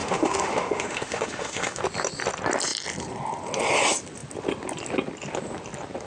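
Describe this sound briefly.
Close-miked eating sounds: spicy kimchi fettuccine being slurped up in several loud sucks and chewed wetly, with many small smacks and clicks of the mouth.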